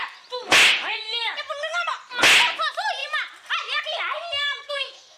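Two loud slaps, about half a second in and again about two seconds in, amid women's excited speech.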